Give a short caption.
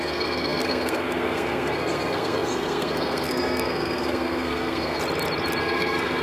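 Outdoor ambience under a steady low hum, like distant vehicle noise.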